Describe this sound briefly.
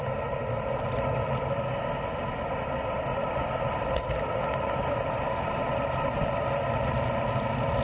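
Steady rush of wind on a bicycle-mounted camera's microphone, with tyre and road noise from the moving bike.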